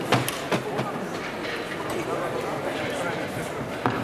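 Indistinct chatter of many voices in an indoor arena, with three sharp clicks within the first second.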